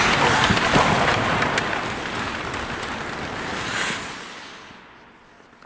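Many hockey skate blades scraping and cutting across the ice as a pack of skaters rushes past, a dense hiss that swells once about four seconds in and then fades away, leaving a few faint knocks.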